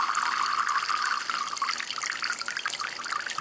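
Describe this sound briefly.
Water streams from a homemade Kelvin water dropper falling and splashing steadily into its two collecting cans, a continuous trickling.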